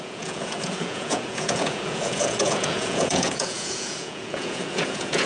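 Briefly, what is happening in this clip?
Metal retaining clips and plastic fittings on a combi boiler's flow sensor being worked free by hand: scattered small clicks and rattles.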